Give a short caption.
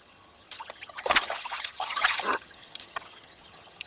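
A hooked tararira (trahira) thrashing at the water's surface as it is reeled in close.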